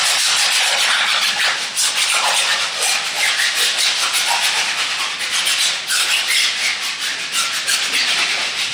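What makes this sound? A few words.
canvas rubbing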